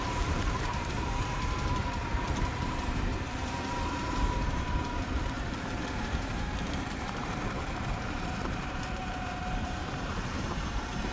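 Sur-Ron electric dirt bike being ridden: a thin motor whine that drifts slowly in pitch, over a heavy rumble of wind on the microphone.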